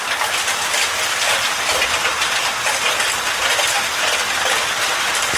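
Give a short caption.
Steady rain falling, a dense patter of small drop ticks.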